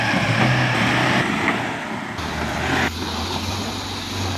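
Dacia Duster's engine running under load as the SUV climbs a steep muddy bank. The sound shifts abruptly about one and a half, two and a half and three seconds in.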